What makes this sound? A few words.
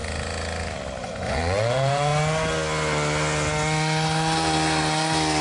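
power sweeper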